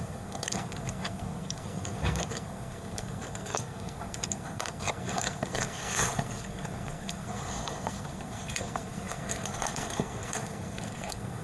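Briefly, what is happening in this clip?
Box cutter scraping and slicing through a taped parcel's wrapping, with scattered sharp clicks and crackles of the packaging being handled, over a steady low hum.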